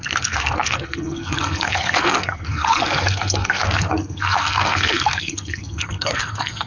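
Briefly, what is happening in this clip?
Hands splashing and sloshing in shallow muddy water while scrubbing a plastic toy excavator clean.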